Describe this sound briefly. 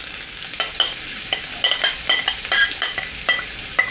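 Chopped onions dropping into hot oil in a frying pan and sizzling.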